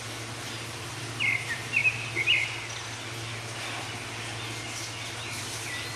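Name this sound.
bird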